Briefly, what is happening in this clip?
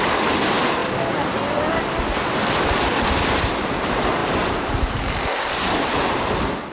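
Wind buffeting the camcorder microphone: a steady rushing noise with uneven low rumbling gusts.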